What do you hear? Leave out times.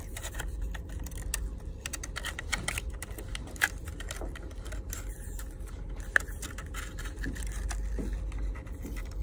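Plastic film being peeled from a replacement HTC U12 Life screen.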